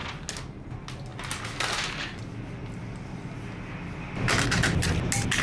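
Hobby knife scraping and cutting through masking tape stuck on a metal part, in short scratchy strokes with the rustle of the tape. It gets louder and busier near the end.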